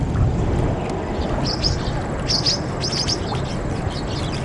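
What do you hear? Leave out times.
Outdoor riverside ambience with a low, steady wind rumble on the microphone.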